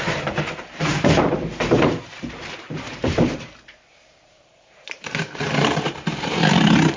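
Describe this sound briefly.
Close handling noise as a cardboard shipping box and the camera are moved about: rubbing, scraping and dull thumps in two main stretches.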